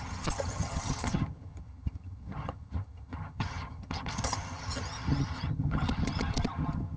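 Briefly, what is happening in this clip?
Kick scooter and skateboard wheels rolling over a concrete skatepark with a low rumble, broken by sharp clacks of decks and wheels striking the surface.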